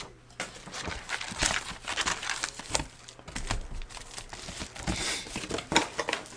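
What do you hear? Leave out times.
Panini Select basketball card packs being torn open by hand, their shiny wrappers crinkling and tearing in irregular crackles.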